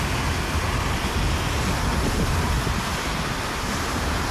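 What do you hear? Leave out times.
Hurricane-force wind and driving rain blowing steadily, with gusts buffeting the microphone in uneven low rumbles.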